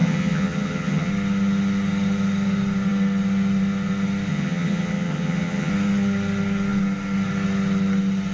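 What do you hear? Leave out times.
Engine and pusher propeller of a microlight flying boat (an inflatable-hull trike) running steadily in cruising flight. It makes a loud, even drone with a strong low hum whose pitch hardly changes.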